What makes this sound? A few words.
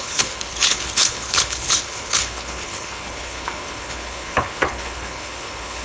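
pepper grinder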